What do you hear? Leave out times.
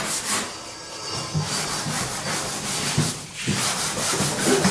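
Hand sanding on a car door panel: repeated back-and-forth scraping strokes of abrasive over bare steel and body filler.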